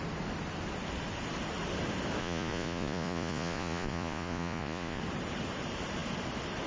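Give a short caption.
Sea waves washing and breaking against a rocky shore ledge.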